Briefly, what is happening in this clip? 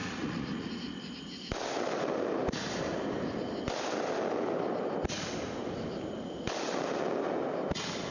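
Fireworks going off.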